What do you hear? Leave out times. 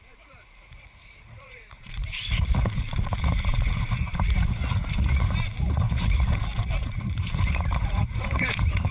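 A person sliding down a wet plastic-sheeted water slide, heard from a helmet camera.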